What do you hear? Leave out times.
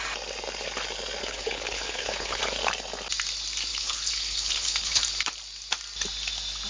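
Water running and trickling steadily, as in a small rocky stream.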